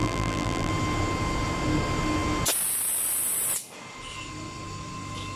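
Gas hissing at a helium cylinder manifold: a sharp, high hiss about a second long in the middle, over a steady hum with a faint hiss. Once the burst ends, the background is quieter.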